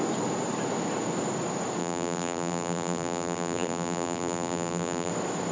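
Steady background hiss with a constant high-pitched whine, and a few faint small clicks as a steel flash hider is turned in the hands.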